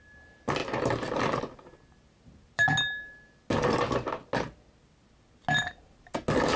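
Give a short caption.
Ice cubes being picked up with metal tongs and dropped into a glass: about a dozen separate clattering, clinking bursts, some longer and rattling, a few leaving a short glassy ring.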